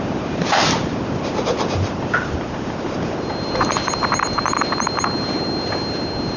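A steady, very high-pitched ear-ringing tone sets in about halfway through, with a fainter lower tone beneath it. It is joined for about a second and a half by a quick run of squeaky, mouse-like chirps.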